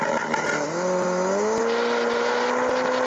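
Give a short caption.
Car engine revving hard.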